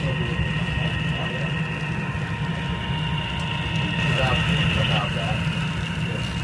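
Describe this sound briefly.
HO-scale model diesel locomotives hauling a freight train along the layout: a steady low hum with a thin, even high whine.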